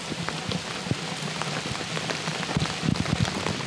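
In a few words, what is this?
steam whistle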